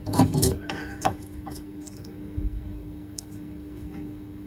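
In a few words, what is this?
bulb holder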